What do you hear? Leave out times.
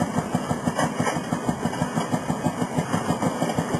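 Fairmont M-19 railroad motorcar's single-cylinder two-stroke 5 hp engine running steadily while the car is under way, a rapid, even putt-putt of firing strokes.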